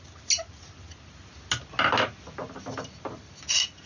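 Rusty steel plane iron, cap iron and screw clinking and scraping as the parts of an infill smoothing plane are worked apart with a screwdriver: a string of sharp metallic clicks, busiest about one and a half seconds in and again near the end.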